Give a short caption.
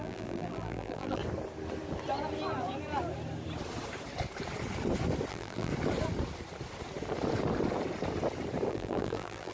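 A boat engine running steadily, with people talking.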